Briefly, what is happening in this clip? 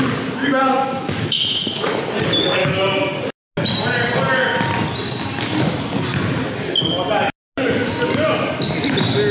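Live basketball game sound in a gym: a ball bouncing on the hardwood court under the indistinct voices of players calling out, in a reverberant hall.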